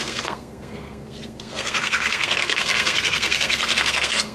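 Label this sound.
toothbrush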